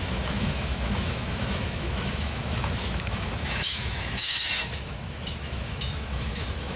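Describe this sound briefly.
Boxcars of a long mixed freight train rolling past close by: a steady low rumble with the wheels clicking over the rail joints.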